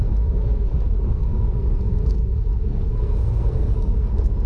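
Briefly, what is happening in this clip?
Steady wind rush and low rumble on the microphone of a GoPro riding on a racing bicycle at speed, with a few short sharp ticks.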